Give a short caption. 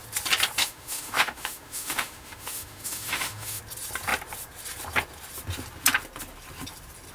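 Paperback book pages being turned and riffled by hand.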